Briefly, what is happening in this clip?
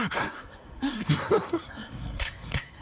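Indistinct talk.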